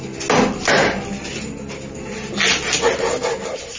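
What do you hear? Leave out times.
A large knife chopping through the base of fresh corn ears onto a wooden cutting board.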